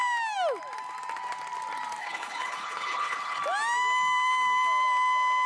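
A huddle of young children shouting a long held team cheer together, twice. The first call dies away about half a second in, and the second begins a little before three and a half seconds in and is held near the end, with mixed shouting and crowd voices between.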